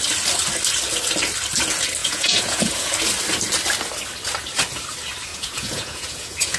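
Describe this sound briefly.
Water splashing in a few short bursts, with scattered small clicks and knocks.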